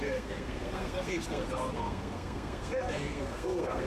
venloer / simrockstr. - street sounds
sounds at the street corner